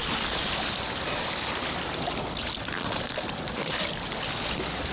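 Water splashing and churning as a diver's long fins kick through shallow surf, heard from right at the waterline, with a few sharper splashes about three to four seconds in.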